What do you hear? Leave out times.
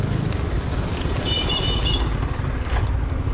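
City road traffic.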